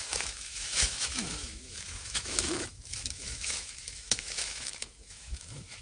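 Dry leaf litter, twigs and brush rustling and crackling irregularly as people handle and pull on a half-dug shrub.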